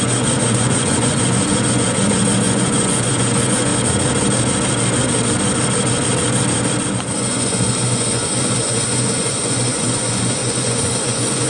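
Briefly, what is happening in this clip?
Metal lathe running steadily while a carbide insert tool takes facing and turning cuts on a rough Zamak (ZA-12) zinc-alloy casting: a constant motor and spindle hum under the hiss and scrape of the cut.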